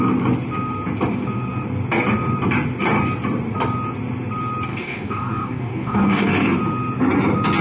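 Volvo EC950E crawler excavator's travel alarm beeping a little under twice a second over its running diesel engine as the machine tracks backwards down off a lowboy trailer, with heavy metallic clanks from the steel tracks, loudest in the second half.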